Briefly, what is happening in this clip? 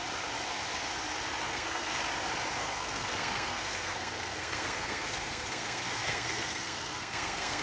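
ALCo RSD16 diesel-electric locomotive approaching with a loaded train, the running of its 16-cylinder ALCo 251 diesel engine growing steadily louder as it nears.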